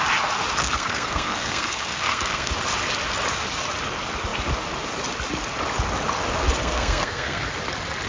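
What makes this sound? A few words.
frying oil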